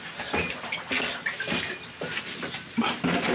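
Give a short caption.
Irregular knocks, scrapes and clatter from a person moving through a cramped tunnel while handling a phone.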